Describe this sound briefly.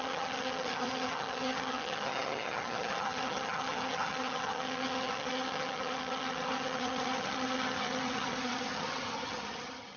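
Hyundai hydraulic excavator's diesel engine running steadily under load.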